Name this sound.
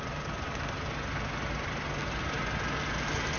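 car engine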